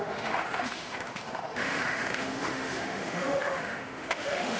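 Skateboard wheels rolling over the concrete of a skatepark bowl, a steady rough rumble with one sharp click about four seconds in.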